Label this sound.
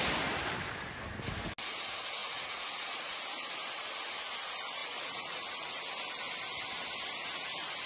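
ocean waves, waterfall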